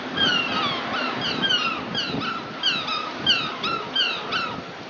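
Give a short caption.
Wind and lapping water along a harbour wall.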